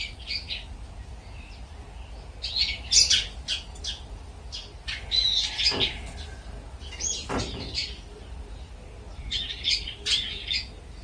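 Small birds chirping faintly in short clusters of quick, high chirps. There are two soft knocks, about five and a half and seven seconds in.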